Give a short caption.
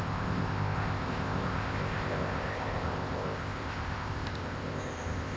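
Passing road traffic.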